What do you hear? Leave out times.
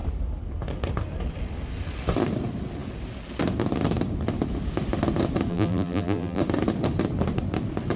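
Aerial fireworks display.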